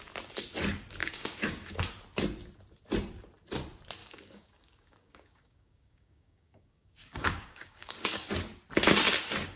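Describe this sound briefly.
Hands squeezing, stretching and folding a large mass of slime: squishing with crackling and popping as trapped air bursts. It comes in about five bursts with short quiet pauses between them.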